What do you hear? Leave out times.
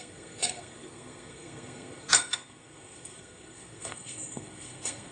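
Aluminium puttu tube and its perforated metal disc clinking and knocking as the disc is dropped into the tube and the tube is set down on a stone counter. There are several separate sharp metal clinks.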